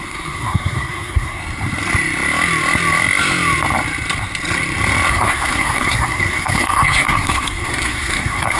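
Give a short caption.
A 110cc pit bike's single-cylinder four-stroke engine runs under load while ridden over rough ground, with occasional sharp knocks and rattles from the bike over bumps.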